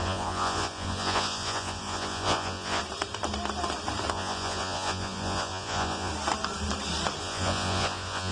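Fireworks burning on a lattice fireworks tower: a dense, continuous crackle of many small sharp pops over a steady rushing hiss of sparks.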